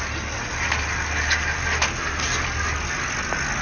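Child's bicycle with training wheels rolling over a tiled floor, with a few scattered light clicks and rattles from the bike.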